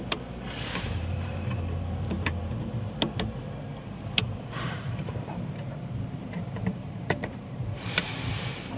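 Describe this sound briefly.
Wiring-harness plugs being handled and pushed into the sockets of a car audio amplifier: scattered sharp plastic clicks at irregular intervals with soft rustling of wires and gloves.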